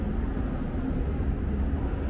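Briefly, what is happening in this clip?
Steady low background rumble.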